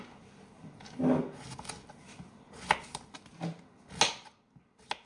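Kitchen knife slicing through a cucumber onto a wooden cutting board: a handful of sharp, irregularly spaced chops.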